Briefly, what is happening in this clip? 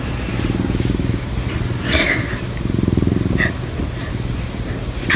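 Domestic cat purring steadily while being stroked, the purr swelling and easing with each breath.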